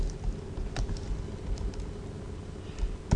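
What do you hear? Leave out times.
Typing on a computer keyboard: a run of faint, irregularly spaced keystroke clicks.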